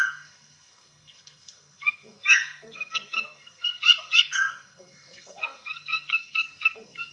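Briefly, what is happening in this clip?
Young grey francolins calling: short squeaky chirps and call notes come one after another.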